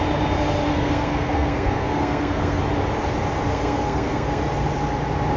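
Interior running sound of a Tobu 9000 series electric train under way: a steady rumble of wheels on rail with a steady tone over it.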